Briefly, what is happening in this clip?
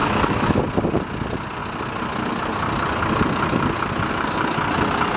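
Volvo FM9.300 truck's 9-litre six-cylinder diesel engine idling steadily.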